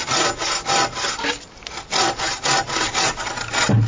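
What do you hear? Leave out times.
A 16-inch hand bow saw cross-cutting a green ash pole in fast, even back-and-forth strokes.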